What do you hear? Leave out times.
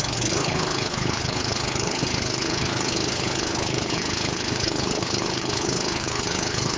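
Honda GX engine driving a sprayer pump, running steadily just after a choked cold start.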